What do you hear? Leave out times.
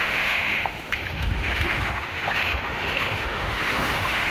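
Small sea waves washing onto a sandy beach in a steady hiss that swells and ebbs.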